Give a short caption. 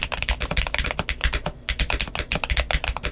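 Steady, fast typing on a GMK67 mechanical keyboard fitted with Milk Princess linear switches (MMD Princess stem and 53 g spring in a Gateron Milky Red housing) and YQ Dolch Cherry keycaps: a dense, unbroken stream of keystrokes.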